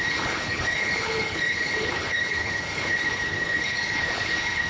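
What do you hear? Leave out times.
Freight train of coal hopper cars rolling past, with a steady rumble and steel wheels squealing in high, wavering tones throughout.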